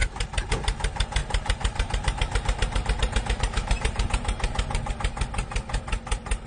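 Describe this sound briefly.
Tractor engine running with a rapid, even chug.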